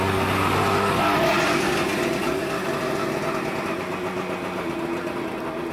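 Small microcar engine running steadily as the little open two-seater passes close by and pulls away, the sound slowly fading.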